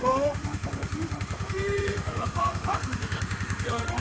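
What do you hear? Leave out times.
Men talking over a steady, fast-pulsing engine-like hum that runs throughout.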